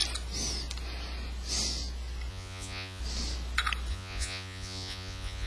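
A few faint clicks of the carburetor float bowl being fitted and seated by hand on a Nikki carburetor, the sharpest near the end, with soft breathing between them.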